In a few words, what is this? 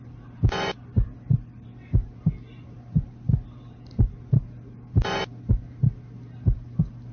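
thumping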